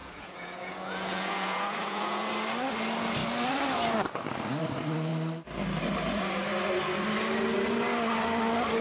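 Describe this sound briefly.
Rally car engines at full throttle, revving hard and changing gear, with tyre skidding, in several clips that cut abruptly from one to the next.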